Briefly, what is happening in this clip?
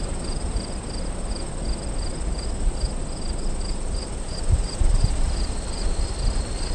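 Field insects, crickets among them, chirping and trilling without a break: one steady high trill and a fast, evenly pulsed chirp.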